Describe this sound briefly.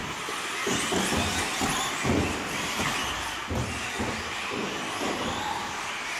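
Several electric 1/10 RC off-road buggies running on a carpet track: brushless motors whining up and down in pitch with the throttle over a continuous hiss of tyres on carpet, with frequent irregular thumps from landings and knocks.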